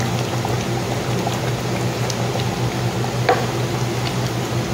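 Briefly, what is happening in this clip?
Pot of kare-kare stew simmering.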